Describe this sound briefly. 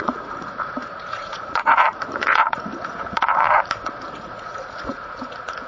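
Underwater recording of handling noise: many sharp knocks and scrapes against the camera, with gurgling water surges and a steady high hum throughout.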